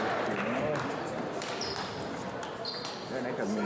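Table tennis balls clicking off tables and bats, irregular sharp taps from play in a sports hall, over background chatter. Two short high squeaks come about two and three seconds in.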